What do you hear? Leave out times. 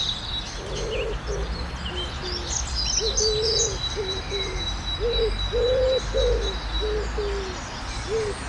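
Garden songbirds chirping and singing in short high phrases, over a thin, high, rapidly pulsed note held for long stretches.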